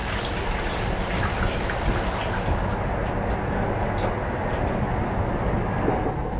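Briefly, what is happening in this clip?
Armitage Shanks Melrose wall-hung toilet flushing, its concealed flush valve running water steadily into the bowl, held on longer by keeping the flush handle down.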